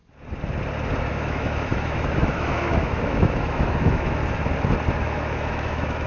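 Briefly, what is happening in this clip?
BMW R80RT motorcycle's air-cooled flat-twin boxer engine running steadily as the bike rides along the road.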